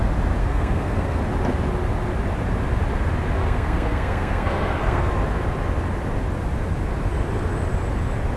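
Outdoor ambience: a steady low rumble and hiss, swelling a little about halfway through.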